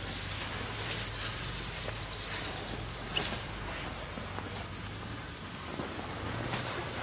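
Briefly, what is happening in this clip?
Insects trilling steadily at a high pitch, with intermittent rustling of leafy plants being pulled up by hand.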